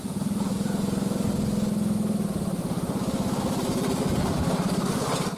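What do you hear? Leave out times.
An engine running nearby with a steady, rapid pulsing hum.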